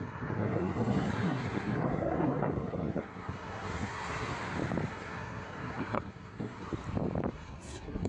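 Wind buffeting a phone's microphone: a loud, irregular rushing that rises and falls. A low steady hum joins near the end.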